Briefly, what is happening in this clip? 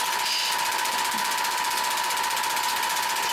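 Film projector running: a fast, even mechanical clatter with a constant whine.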